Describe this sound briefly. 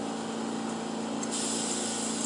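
New York City subway A train of R46 cars pulling out of the station.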